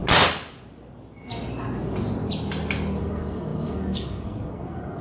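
A single sharp crack of a .22 caliber foot-pump air rifle shot, its pellet striking and cracking the wall clock's glass face. Birds chirp a few times afterwards.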